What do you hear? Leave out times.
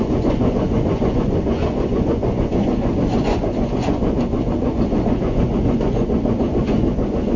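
Footplate noise of BR Standard Class 9F steam locomotive 92203 'Black Prince' running under way: a loud, steady rumble and clatter in the cab.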